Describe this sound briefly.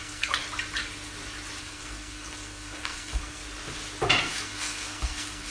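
Hands being washed under a kitchen tap, in several short splashing bursts over a steady low hum.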